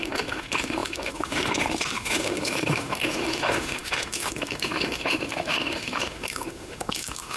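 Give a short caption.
Close-miked mouth sounds of eating a breakfast burrito: wet chewing with many sharp clicks and crunches.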